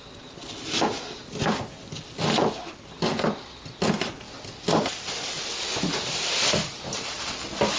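Chef's knife chopping an onion on a plastic cutting board: about six separate strokes, roughly one a second. From about five and a half seconds in, a plastic bag rustles as lamb mince is pulled out of it into a steel bowl.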